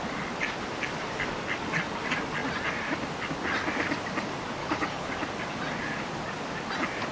Lithuania, Vilnius, city ducks
ducks at river